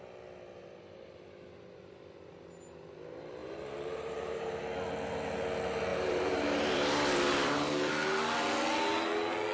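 Paramotor (powered paraglider) engine and propeller flying low past overhead: a steady drone that grows louder from about three seconds in, is loudest about seven seconds in as it passes, and drops slightly in pitch as it moves away.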